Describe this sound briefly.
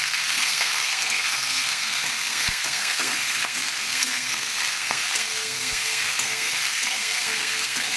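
Malabar spinach and potato pieces frying in hot oil in a kadai.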